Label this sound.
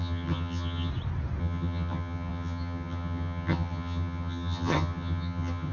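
tennis ball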